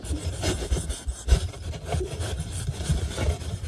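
A cat scrabbling and scratching: a dense, irregular run of scratching and rubbing noise with soft thumps, starting suddenly.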